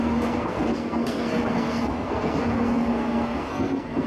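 Railink airport electric multiple-unit train running, heard from inside the carriage: a steady rumble of wheels on the track with a low hum that comes and goes and scattered light knocks.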